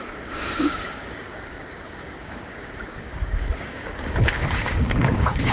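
Shallow river water running faintly over stones, then from about three and a half seconds in footsteps crunching over loose shingle and river stones, growing louder toward the end.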